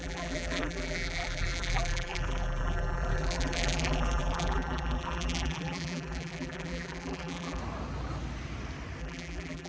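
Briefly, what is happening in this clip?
Busy street ambience: people talking nearby over steady road traffic.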